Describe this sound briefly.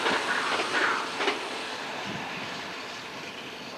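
Electric train passing at speed: a rush of air and running noise builds up.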